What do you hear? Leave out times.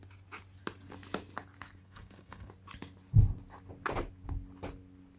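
Hands handling a small cardboard box.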